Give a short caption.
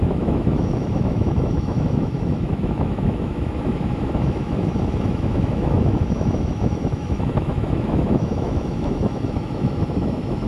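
Wind rushing over a bike-mounted action camera's microphone on a fast road-bike descent at about 30 mph, mixed with tyre and road noise. A high thin whistle comes and goes several times.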